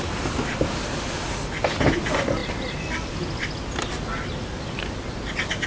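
Eurasian magpies giving harsh chattering calls while squabbling at their nest, building into a fast rattling chatter near the end.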